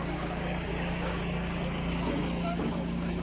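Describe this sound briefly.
Engine running steadily at a constant speed, a low, even drone, with people's voices faintly mixed in.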